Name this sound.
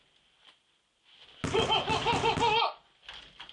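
human voice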